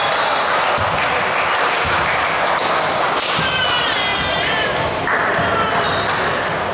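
Basketball game in play: a ball bouncing on the court and short high squeaks of shoes, over a steady din of voices.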